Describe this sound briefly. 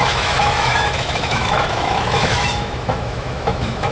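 Steam locomotive and coaches rolling slowly past, with clinks and knocks from wheels and couplings.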